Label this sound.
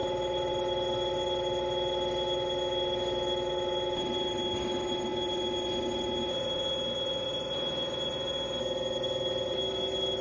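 milling machine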